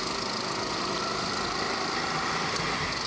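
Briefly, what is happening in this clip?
Rental go-kart's Honda 270cc four-stroke single-cylinder engine running hard on track, heard from onboard the kart. Its pitch rises and falls slowly with the throttle as the kart goes down the straight and through the bends.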